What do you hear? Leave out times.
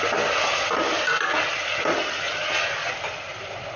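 A steel ladle stirring and scraping vegetables frying in oil in a stainless steel pot, with a sizzle under irregular metal clinks against the pot.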